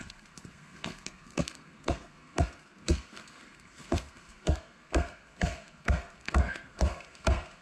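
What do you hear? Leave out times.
Axe chopping into wood with sharp, hard blows.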